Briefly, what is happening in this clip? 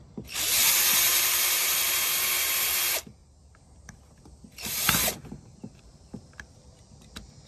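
Cordless drill-driver backing out the small screws of a string-trimmer carburetor's primer-bulb cover plate.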